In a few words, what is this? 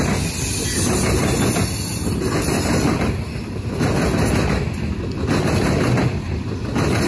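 freight train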